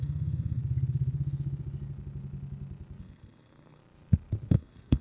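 Small Honda scooter engine idling with a steady low pulse, then dying away about two and a half seconds in as it is switched off. A few sharp clicks follow near the end.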